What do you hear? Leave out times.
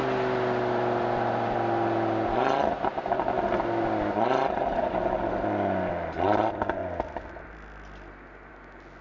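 Stock 2018 Audi TT RS's turbocharged five-cylinder engine through its sport exhaust with the valves open, heard at the tailpipes.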